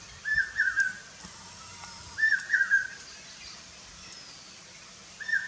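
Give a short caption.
Common hawk-cuckoo (brain-fever bird) calling.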